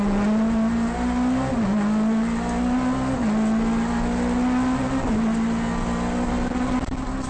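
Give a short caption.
Škoda Fabia Kit Car rally car's engine heard from inside the cockpit, revving up and falling back again and again through gear changes at full stage pace.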